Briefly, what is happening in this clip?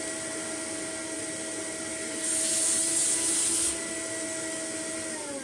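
A vacuum cleaner runs with a steady motor whine as its hose and crevice tool suck fluff out of a vacuum cleaner head.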